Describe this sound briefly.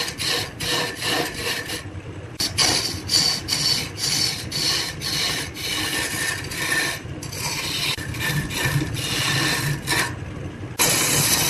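Wood lathe spinning a wooden blank while a hand-held turning chisel cuts into it: a continuous rasping, scraping shaving noise, broken by a few brief gaps.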